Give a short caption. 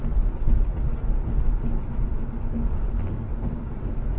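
Steady low road noise of a car driving at freeway speed, heard from inside the cabin.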